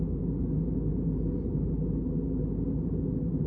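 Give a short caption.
Steady low rumble of an airliner cabin in flight, the engine and airflow noise heard from a window seat, with a few steady low hums under it.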